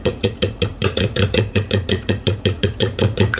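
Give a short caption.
A fork beating eggs and milk in a glass bowl.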